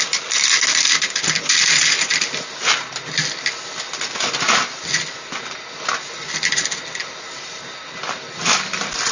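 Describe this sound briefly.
Centennial hop pellets poured from their bag into a plastic tub on a kitchen scale.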